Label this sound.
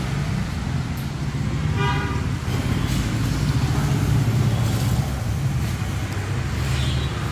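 motor vehicle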